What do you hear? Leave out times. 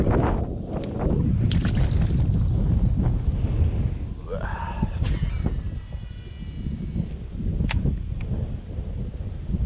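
Wind buffeting the microphone: a loud, steady, low rumble that rises and falls in gusts.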